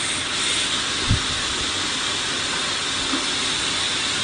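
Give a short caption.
Kitchen tap running into a stainless steel sink.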